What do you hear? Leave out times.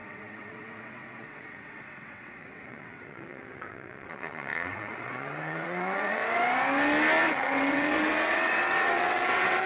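Sport motorcycle engine heard from a camera on the bike's fairing.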